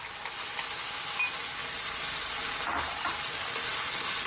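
Onions, garlic, olives and tuna sizzling steadily in a wok as crushed canned tomatoes are poured in and stirred with a wooden spoon, with a few short knocks and scrapes of the spoon around three seconds in.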